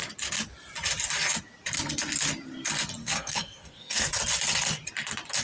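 A rake lock pick scraping in and out of a 38 mm padlock's keyway, rattling over the pins: short runs of quick metallic scraping and clicking with brief pauses, the longest and densest run a little past three and a half seconds in.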